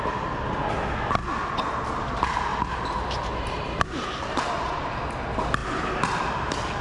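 Pickleball rally: paddles striking a hollow plastic pickleball in a string of sharp pops, roughly one a second at an uneven pace. The loudest pop comes about four seconds in. The pops echo in a large indoor hall over steady background noise.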